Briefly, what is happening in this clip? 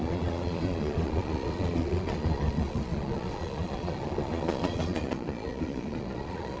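Freight train of oil tank cars rolling past, their steel wheels clattering steadily over the rail joints.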